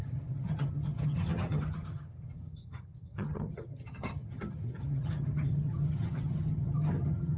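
Metal clinks and knocks from steel hand tools and a small steel valve part being worked in a bench vise, over a steady low hum. One sharp knock comes about one and a half seconds in.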